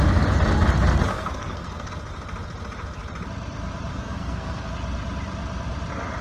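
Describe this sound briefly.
Tractor engine running steadily as it tows a boat trailer, in several short stretches with abrupt jumps in level between them.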